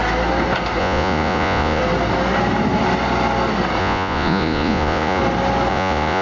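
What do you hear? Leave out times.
Komatsu wheel loader's diesel engine running and revving up and down as it works the bucket into a dirt pile.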